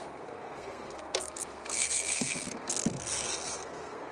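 Fishing reel being cranked in several short bursts of whirring as a small white sturgeon is reeled in, with a few light knocks in between.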